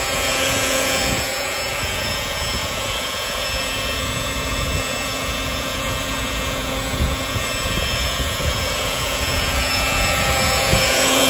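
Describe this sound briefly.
Small electric air pump running, blowing air into an exhaust through a cup over the tailpipe to pressurise it for a soap-bubble leak test: a steady hum with rushing air.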